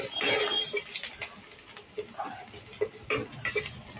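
A metal spoon clinking against a kadai as it stirs chopped garlic and ginger in hot oil: a few sharp taps, two at the start and two more about three seconds in.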